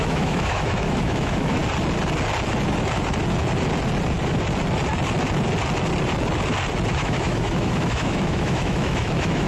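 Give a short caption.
Kerala temple fireworks (vedikettu) finale: a barrage of firework explosions so rapid that the bangs merge into one continuous, loud, steady rumble.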